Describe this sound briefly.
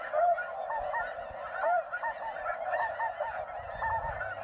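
Dense, continuous chorus of snow geese calling, many short overlapping high honks from a large flock.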